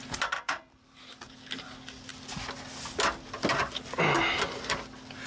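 Handling noise: scattered knocks, taps and rubs, the loudest cluster about three and a half seconds in, over a steady low hum.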